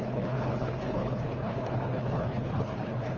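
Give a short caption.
Tram running along the track.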